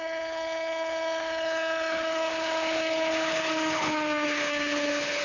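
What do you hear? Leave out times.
HobbyKing SuperG radio-controlled autogyro making a low pass.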